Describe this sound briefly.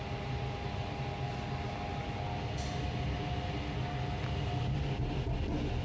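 ITECH SP-C350LF dip soldering machine running on test.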